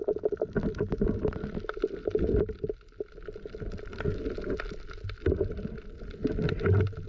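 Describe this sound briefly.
Underwater noise picked up by a camera below the surface: muffled, uneven sloshing and rumbling of moving water, with scattered knocks.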